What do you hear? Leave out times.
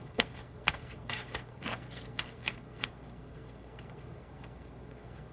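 Thin plastic Kracie Popin Cookin candy-kit tray crackling and clicking as it is bent and the candy dough is pried out of its molds.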